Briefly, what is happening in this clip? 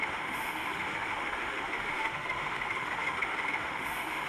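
Small DC motor and plastic gears of a homemade toy tractor running steadily as it drives along, a continuous buzzing whine.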